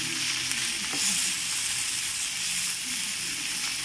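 Beef strips, bell peppers and onion sizzling in a frying pan as they are stirred with a wooden spoon, with a steady hiss and a few faint clicks of the spoon.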